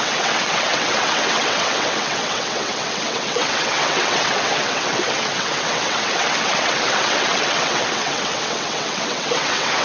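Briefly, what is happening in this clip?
Ocean waves lapping.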